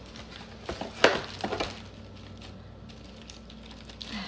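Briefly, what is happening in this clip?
Paper liner crinkling in a plastic takeout tray and a fork clicking against it while a wing is picked out.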